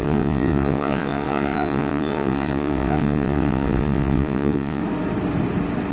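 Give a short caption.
Komatsu PC200 hydraulic excavator crawling off a truck's deck.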